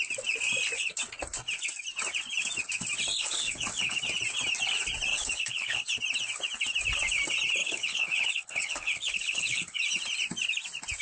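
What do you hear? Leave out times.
A brood of young chicks peeping nonstop, many high cheeps overlapping into a steady chatter.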